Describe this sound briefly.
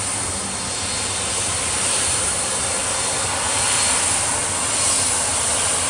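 Jet engines of a Boeing 737 taxiing past.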